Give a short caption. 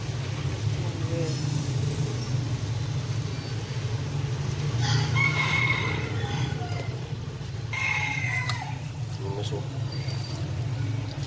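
A steady low hum throughout.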